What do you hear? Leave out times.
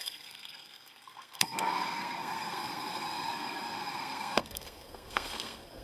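Clatter and knocks of a canister camping stove being put together: the burner screwed onto the gas canister and the cooking cup set on top, with a short pour of water.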